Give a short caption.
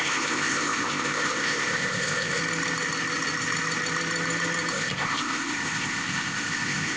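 Small Lego Technic electric motor driving a geared whisk, a steady whine.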